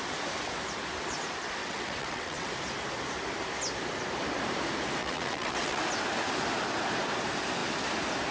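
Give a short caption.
Steady outdoor ambience of wind and ocean surf breaking on rocks below a sea cliff, swelling and easing gently, with a few faint high ticks.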